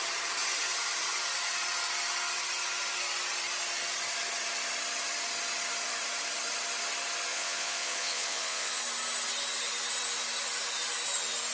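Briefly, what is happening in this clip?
Compact DeWalt jobsite table saw ripping a full sheet of plywood lengthwise, its motor and blade whining steadily.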